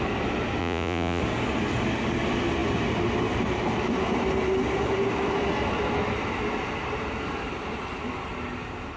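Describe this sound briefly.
Jakarta KRL Commuter Line electric multiple-unit train moving along the platform.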